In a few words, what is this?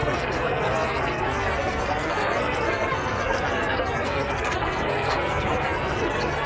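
river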